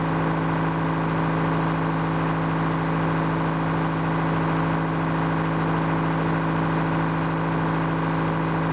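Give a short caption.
Circular sawmill running steadily, its power unit engine turning the big circular blade without cutting.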